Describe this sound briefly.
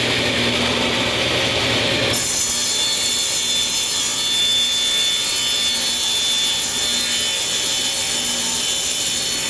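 Table saw running, its blade cutting a V-groove into a spinning round of scrap pine turned by an electric drill.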